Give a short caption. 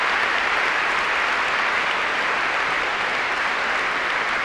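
A large audience applauding steadily.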